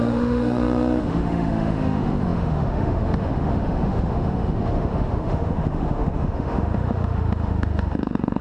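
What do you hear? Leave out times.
1986 Honda 125cc dirt bike engine running under way.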